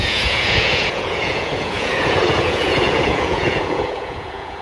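A four-unit diesel multiple unit (a Class 158, two Class 153s and a Class 150 coupled together) passing close by, its wheels running on the rails and its underfloor diesel engines running. The noise eases off from about four seconds in as the last unit goes by.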